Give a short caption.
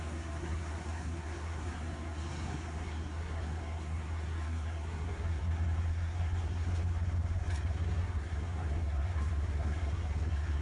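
Amtrak stainless-steel passenger cars rolling past at speed.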